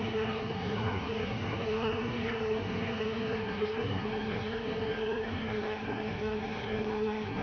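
A steady hum with a faint even hiss: the last of the steam escaping from an aluminium pressure cooker's weighted valve, propped open with a spoon to release the pressure.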